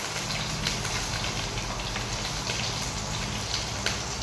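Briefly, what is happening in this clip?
Meat sizzling in oil in a frying pan on a portable gas stove: a steady frying sizzle, with a few light knocks of a metal spatula against the pan.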